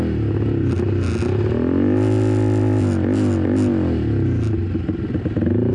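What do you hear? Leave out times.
Motorcycle engine heard from on the bike at track speed.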